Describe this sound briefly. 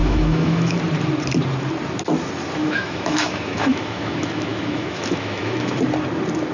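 Scattered soft clicks and light taps of a DJI Mavic Pro drone's small plastic and metal parts being handled, a few close together.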